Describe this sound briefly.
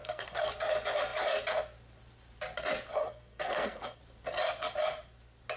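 Spatula stirring beans in sauce in a cast-iron skillet, scraping against the pan.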